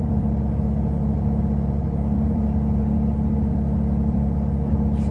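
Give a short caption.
Car engine idling: a steady low hum with an even set of low tones that holds without change.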